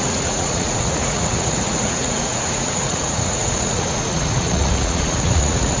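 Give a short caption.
Insects trilling steadily: a continuous high, fast-pulsing trill, with a soft low rumble beneath it.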